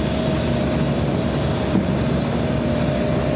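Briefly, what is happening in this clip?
SANY mini excavator's diesel engine running under working load, with a steady whine and scattered clanks as it digs and swings.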